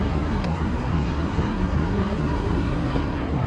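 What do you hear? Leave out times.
Steady low mechanical hum under outdoor background noise.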